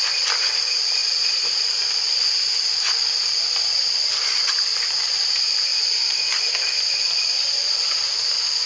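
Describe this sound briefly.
Steady, high-pitched drone of forest insects, several pitches held together.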